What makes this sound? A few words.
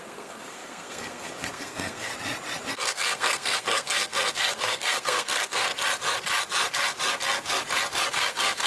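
hand saw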